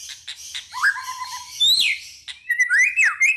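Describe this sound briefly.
White-rumped shama (murai batu) singing.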